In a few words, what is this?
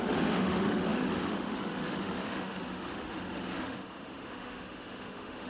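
aircraft engine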